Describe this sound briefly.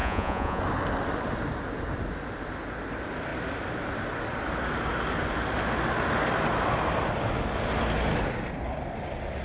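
Steady outdoor noise of wind on the microphone mixed with distant vehicle engine noise.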